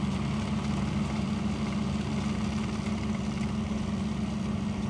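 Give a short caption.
John Deere 6330 tractor's diesel engine running steadily under load while it pulls a Lely Welger RP 245 round baler baling haylage.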